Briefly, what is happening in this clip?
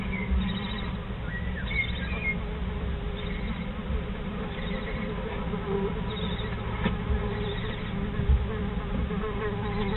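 A steady buzzing drone with no break, with a few faint short chirps here and there.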